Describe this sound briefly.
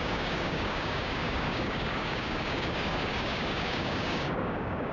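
Whitewater rapids rushing around an inflatable kayak.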